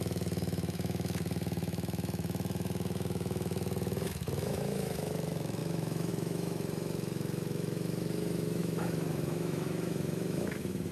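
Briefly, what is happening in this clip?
Honda Monkey with a Takegawa 107 cc four-stroke single-cylinder engine, running through an OVER Racing exhaust. It holds mostly steady, with a few changes in engine speed.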